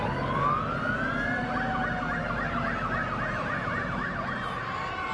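Fire truck siren. It rises in a wail over the first second or two, then switches to a fast warbling yelp for a couple of seconds, while a second, steadier siren tone sounds underneath.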